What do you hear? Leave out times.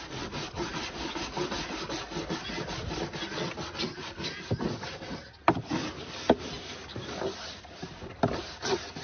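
Rapid, repeated rubbing strokes of someone scrubbing out a water container.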